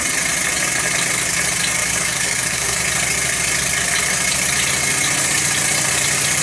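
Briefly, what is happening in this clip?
Chiltern Mill Single model steam engine running steadily on steam from an electric boiler, belt-driving a small dynamo, with a constant high hiss over the mechanical running.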